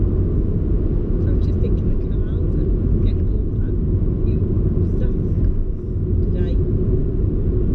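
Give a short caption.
Steady low rumble of tyres and engine inside a moving car's cabin at cruising speed.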